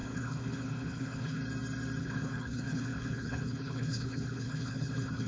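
Garbage disposal motor running with a steady hum while it breaks up foaming cleaner tablets, with a thin stream of hot tap water running into the drain.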